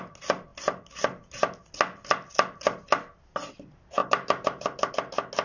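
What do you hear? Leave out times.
Chef's knife slicing a red onion into thin half-rings on a bamboo cutting board.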